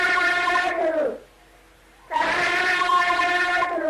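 A voice intoning long drawn-out 'sadhu' calls, the closing response of Buddhist chanting, each one held on a steady pitch and dropping at its end. One call ends about a second in, and the next begins past halfway and falls away right at the end.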